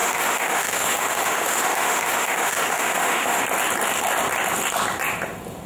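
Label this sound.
applause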